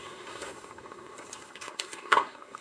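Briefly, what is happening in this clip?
Hands handling a thin wire and an old circuit board.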